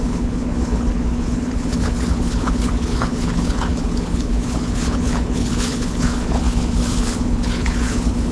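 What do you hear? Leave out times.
Steady low hum of commercial kitchen equipment, with scattered rustles and light clicks from gloved hands handling wrap paper, a pita and utensils.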